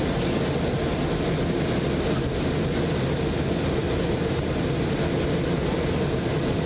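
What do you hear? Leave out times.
Steady cabin noise inside a McDonnell Douglas MD-90 airliner in flight: the drone of its rear-mounted IAE V2500 turbofan engines and rushing airflow, with a few steady hum tones running under it.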